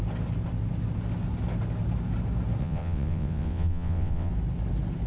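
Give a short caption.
Inside a moving vehicle on a wet road: steady low engine and road rumble with tyre noise, with a few short ticks now and then.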